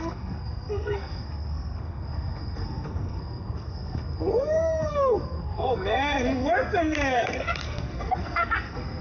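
Children's voices calling out on a sports field: one long rising-and-falling call about four and a half seconds in, then several excited voices overlapping. A few sharp knocks come near the start and again towards the end, over a steady low rumble.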